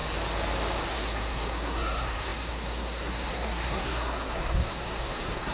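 Steady wind noise rumbling on a hat-mounted camera's microphone, with the faint high whine of a small quadcopter's motors far overhead. There is one soft knock about three-quarters of the way through.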